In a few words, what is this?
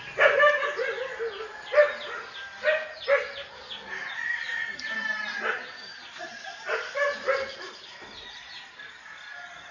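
dog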